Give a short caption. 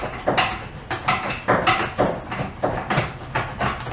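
Irregular metallic clinks and clanks, some with a short ring, from a jack and steel jack stands being handled under a car as it is let down.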